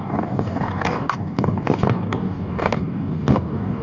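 Irregular sharp clicks and knocks from hardware and cable being handled during an antenna and enclosure install, over a steady low hum. The loudest knock comes about three and a half seconds in.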